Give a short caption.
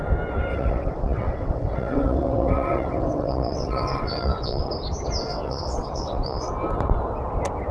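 Birds calling over steady outdoor background noise.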